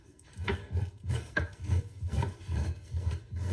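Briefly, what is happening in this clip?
Kitchen knife chopping garlic cloves on a wooden cutting board.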